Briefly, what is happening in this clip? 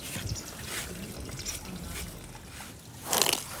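Water trickling and splashing.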